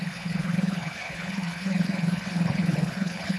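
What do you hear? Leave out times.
Engine of the vehicle carrying the camera along a road: a steady low hum that swells louder several times and eases back between.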